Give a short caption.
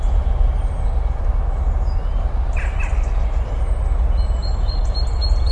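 Outdoor ambience: small birds chirping, with two quick high trills early on and many short chirps later, over a steady low rumble.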